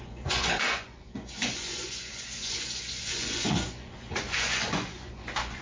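Kitchen tap running into a stainless steel sink as vegetables are rinsed, with a sharp clatter about a second in. The water stops near the middle, followed by a few knocks and clicks.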